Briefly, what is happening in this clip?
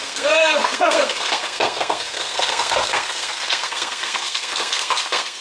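Food sizzling and frying in a pan over a gas flame, a dense crackling hiss with many sharp clicks and clanks from the pan and stirring.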